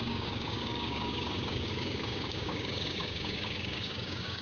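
Two coupled KAI diesel-electric locomotives, a CC 201 and a CC 203, passing with their diesel engines running steadily. A few faint clicks come through about midway.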